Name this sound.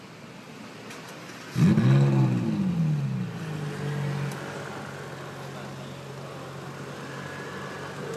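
car engine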